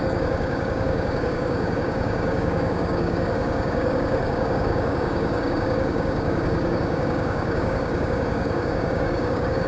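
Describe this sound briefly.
Yamaha DragStar Classic's V-twin engine idling steadily while the bike stands still.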